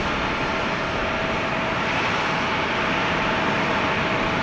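Jet airliner noise on the apron during an Airbus A350-1000's pushback: a steady rushing hiss with a constant whine held on one pitch.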